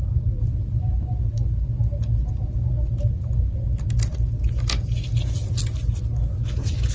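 Small clicks and scrapes of a metal pry tool working under a bracket on an iPhone XS screen assembly, with one sharp click about four and a half seconds in and a short burst of scraping and handling near the end, over a steady low hum.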